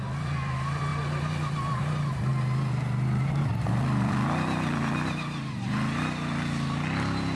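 Rally-raid buggy's engine running hard as it passes on a dirt stage, its pitch dropping and climbing again twice as the driver changes gear and gets back on the throttle.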